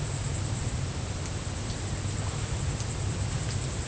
Lokovec, Čepovan, Slovenija - Three deers fighting for the territory